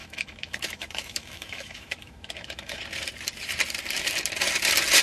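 Close-up crunching and chewing of a flaky pastry topped with hazelnuts, with the paper bag it is held in rustling; a rapid run of small crackles, with a louder crackle just before the end.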